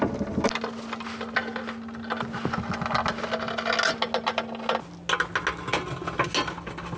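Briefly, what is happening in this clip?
Irregular small clicks, ticks and scrapes as a hand Phillips screwdriver undoes screws from a thin sheet-metal heater cover on a tumble dryer and the cover is handled, over a faint steady hum.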